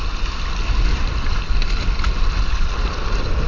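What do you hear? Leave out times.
Wind buffeting the microphone with a low rumble, over water splashing and rushing along a small sailboat's hull in choppy water, with a few light knocks.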